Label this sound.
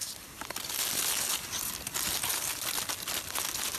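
dry leaves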